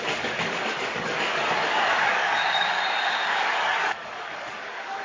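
Stadium crowd noise, a steady roar that swells in the middle and then cuts off abruptly about three-quarters of the way in, giving way to a quieter crowd hum.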